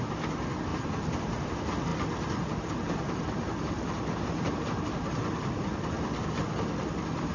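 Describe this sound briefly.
Somboon Pattana rice combine harvester running steadily, its engine and machinery giving a constant low hum under an even mechanical noise that never changes pace.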